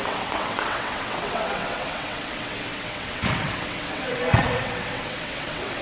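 A volleyball struck twice in a rally, with two sharp slaps about a second apart, the second one louder. The hits echo in a large gym, over the voices of players.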